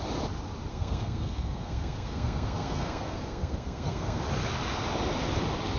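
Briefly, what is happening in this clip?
Ocean surf washing up the beach, with wind buffeting the microphone in a low rumble.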